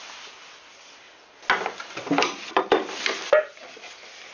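Metal paint tin being opened: a run of sharp metallic clicks and knocks from its lid, starting about two seconds in, the last with a short ring.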